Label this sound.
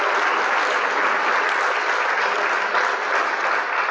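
applause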